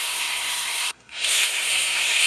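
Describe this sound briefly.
Cordless angle grinder grinding out cracks in a steel truck frame before they are welded. A steady, high-pitched grinding hiss that stops and spins back up a few times.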